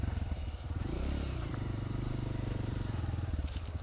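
Honda CRF125 dirt bike's small four-stroke single-cylinder engine ridden at low speed, with a brief rev that rises and falls about half a second in, then running steadily and easing off near the end.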